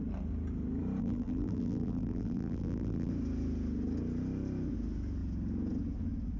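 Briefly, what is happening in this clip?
ATV engine running under load on a rough trail, its revs rising and falling unevenly, with a few light knocks.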